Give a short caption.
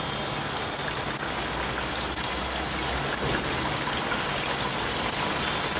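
Bedmi pooris deep-frying in hot oil in a kadhai: a steady sizzling hiss full of small crackles, growing slightly louder as more pooris are slid into the oil, with a couple of faint ticks.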